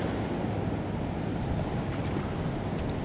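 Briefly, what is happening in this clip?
River current rushing over rocks: a steady, even wash of water noise.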